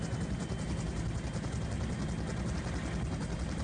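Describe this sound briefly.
Bell UH-1 "Huey" helicopter heard from on board: the steady beat of its rotor over the running turbine engine, with a thin whine that rises slowly in pitch, as the aircraft descends and sets down.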